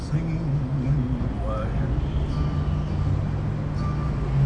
Rosenthaler Platz, Kiosk - by Deddy
i'm passing this place quite often on my way from and to L. there are some of these cheap food booths left hand, one of them, called By Deddy, always has a speaker on the counter, and almost always plays Johnny Cash. here's one of Cashs biggest fans, and his songs, the voice of people passing by and the street car's noise has become my soundtrack of this place.
sent at 17.02.2008 18:06